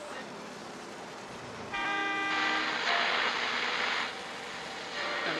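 A vehicle horn sounds about one and a half seconds in for roughly a second, over the steady running noise of a bus interior. It runs into a louder rush of noise that lasts about two seconds before dropping back.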